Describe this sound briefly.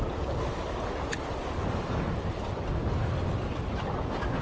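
Wind rumbling on the microphone over sea water washing against shoreline rocks, steady throughout, with a couple of faint clicks.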